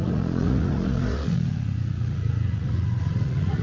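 A motor vehicle's engine running close by, its pitch dropping briefly about one and a half seconds in and then picking up again.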